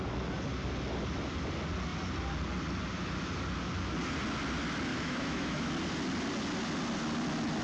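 A full field of motocross bikes revving hard at the start and pulling away together in a pack, a dense, loud engine noise that gets louder about halfway through.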